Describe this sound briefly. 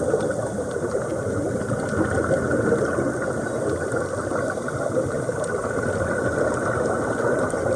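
Underwater sound of scuba divers: a steady churn of bubbling from their exhaled regulator air, with a fine crackle throughout.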